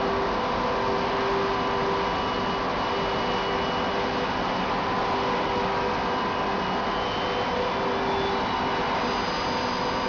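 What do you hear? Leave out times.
Automated factory handling machinery running: a loud, steady machine drone with several constant humming tones, one of them pulsing slightly.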